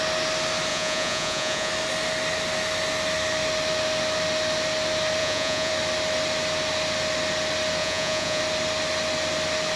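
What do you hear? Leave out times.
Cooling fan on a Peltier module's heatsink running steadily: an even rush of air with a constant mid-pitched whine.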